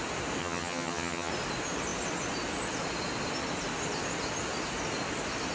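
Steady rush of a waterfall falling over a rock face into a plunge pool. A few faint, short high chirps between about two and five seconds in.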